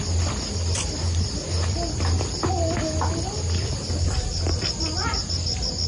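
Night insects such as crickets chirping steadily in a high trill, joined about four and a half seconds in by a fast, regularly pulsing chirp.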